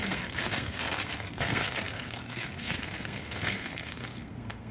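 White tissue wrapping paper rustling and crinkling in irregular crackles as it is handled and pulled aside by hand; it quietens near the end.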